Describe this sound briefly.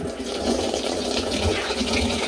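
Glacial acetic acid pouring in a steady stream from a plastic jerrycan into an empty plastic drum, splashing on the drum's bottom.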